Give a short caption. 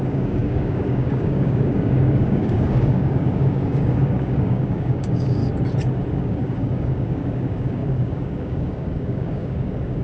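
Car interior noise while driving on a snow-covered road: a steady low rumble of engine and tyres.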